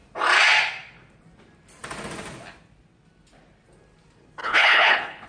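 Conures giving two loud, harsh screeches, one about half a second in and one near the end, with a quieter, hissier sound between them.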